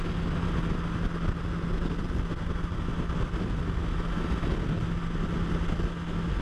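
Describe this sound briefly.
BMW S1000XR's inline-four engine running at a steady freeway cruise, a constant hum under loud wind and road noise.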